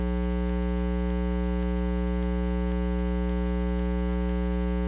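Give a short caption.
Steady electrical mains hum: a low drone with a row of fainter, higher tones above it, and no field or crowd sound under it.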